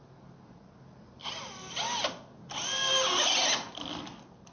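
Bosch GSB 18V-50 brushless cordless drill, set on high speed, driving a large wood auger bit into a post in two bursts of about a second each. The motor's pitch sags and wavers as the bit binds in the wood, a sign of too little torque at the high-speed setting.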